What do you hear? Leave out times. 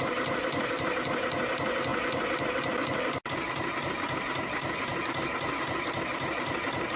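CNC spring coiling machine running, feeding and coiling 0.6 mm wire into compression springs.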